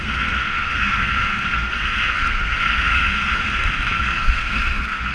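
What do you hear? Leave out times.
Mountain bike descending a dirt trail.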